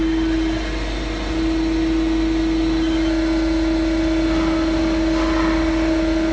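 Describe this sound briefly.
CNC vertical milling machine's spindle spinning a stirrer in a glass of coffee.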